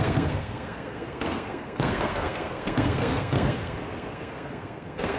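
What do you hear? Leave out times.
Aerial firework shells from a La Rosa Artist Fireworks display bursting overhead with sharp booms.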